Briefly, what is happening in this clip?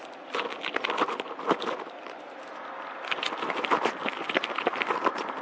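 Gray squirrel rummaging through birdseed in a feeder tray and cracking seeds.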